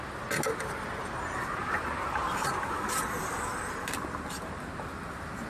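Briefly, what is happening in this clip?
Steady street traffic noise with scattered sharp knocks of cooking utensils against a metal pan.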